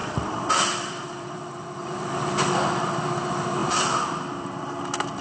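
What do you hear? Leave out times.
Factory floor noise.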